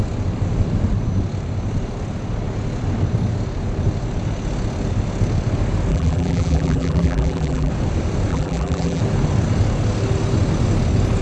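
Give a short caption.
Wind buffeting the microphone on the deck of a moving river cruise ship, over a low steady drone.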